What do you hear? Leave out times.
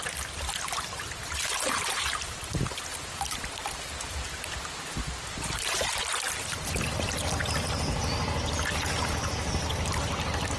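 Rain and water splashing and rushing past a ship's bow, swelling and fading several times.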